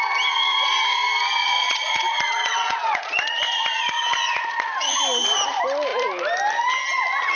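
A group of young children cheering with long high-pitched screams and whoops, mixed with hand clapping. The cheering dips a little past the middle and swells again near the end.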